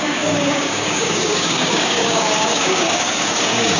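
Water running steadily into a shallow concrete fish pond, a continuous rush with no breaks.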